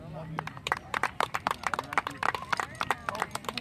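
Indistinct chatter of a group of children and adults, with many irregular sharp clicks and taps throughout.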